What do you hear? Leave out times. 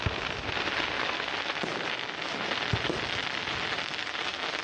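Fireworks display: a dense, steady crackling like heavy rain, broken by four deep bangs of bursting shells spread through it.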